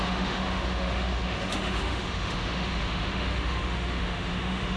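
Steady low drone of a running engine, unchanging throughout.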